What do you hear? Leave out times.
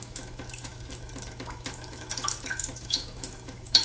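Water dripping from a leaking sink.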